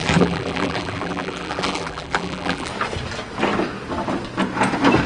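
Footsteps of two people walking: soft, irregular taps and clicks.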